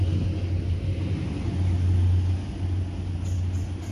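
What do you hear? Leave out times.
Class 175 diesel multiple unit's underfloor diesel engines running with a steady low drone as the train moves along the platform, with a few light clicks.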